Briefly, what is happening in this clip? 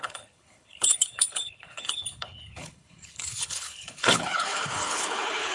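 A JCB backhoe loader's cab door handle and latch are worked with a run of sharp metallic clicks and rattles.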